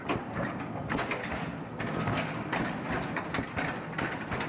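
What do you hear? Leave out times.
Narrow-gauge mine tramway cars clattering on the rails: irregular metallic knocks and rattles of wheels, couplings and open steel-framed seats.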